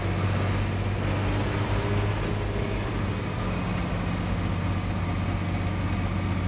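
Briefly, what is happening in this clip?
Tractor engine running steadily as the tractor drives along the road, heard from inside the cab, with a low, even hum throughout.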